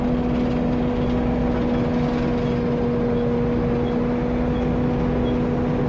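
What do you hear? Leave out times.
Diesel engine of an Alexander ALX400 double-decker bus, heard from the back seats of the lower deck, running at steady revs with an even droning pitch.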